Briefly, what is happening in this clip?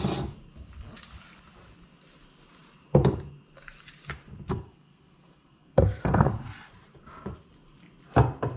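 Kitchen handling noises.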